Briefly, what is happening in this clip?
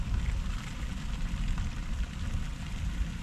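Food frying in a pan: a steady sizzling hiss with scattered small pops.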